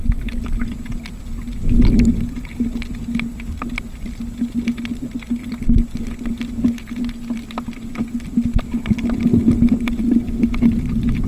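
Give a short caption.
Underwater sound from a camera held below the surface while snorkeling.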